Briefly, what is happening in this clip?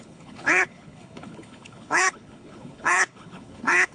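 A duck quacking over and over.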